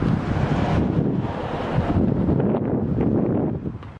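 Wind buffeting the microphone: a gusty low rumble with hiss above it, cutting off suddenly just before the end.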